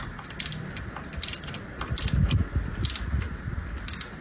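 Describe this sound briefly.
Ratchet wrench clicking in short spaced sets as bolts are run down by hand.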